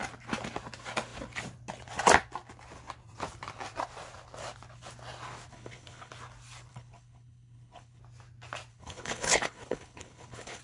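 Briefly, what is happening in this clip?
Cardboard and plastic toy packaging being torn open by hand: irregular crunching, crinkling and ripping.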